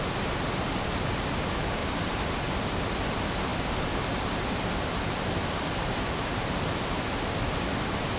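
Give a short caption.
Television static: a steady, unbroken hiss of white noise, strongest in the high end, with no changes or breaks.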